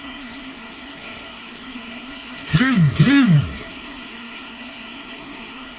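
Steady hiss of an old recording, broken about three seconds in by two short voiced calls in quick succession, each rising and then falling in pitch.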